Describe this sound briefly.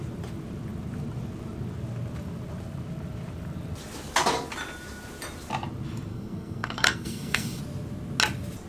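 Steady restaurant background rumble with sharp clinks of metal utensils and dishes.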